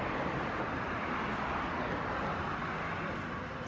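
Road traffic noise from a passing vehicle: a steady rush that swells and then slowly fades.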